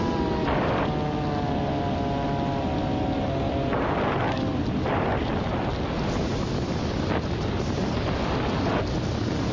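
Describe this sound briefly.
Onboard-camera audio of a Ritewing Z3 flying wing in flight: heavy wind rushing over the camera with a steady electric motor and propeller whine.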